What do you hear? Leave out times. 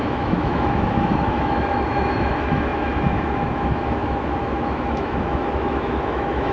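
Double-stack container freight train rolling past: a steady rumble and clatter of wheels on rail, with a thin steady whine over it and a few brief high squeaks.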